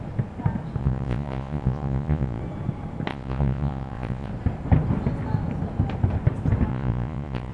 gomes freire, Lisbon, new year 2011
fireworks, people yelling, new year 2011, Lisbon
1 January 2011, 00:02